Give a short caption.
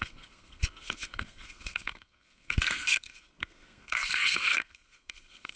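Dry leaves and twigs crunching, crackling and scraping as a cat pushes through leaf litter and brush.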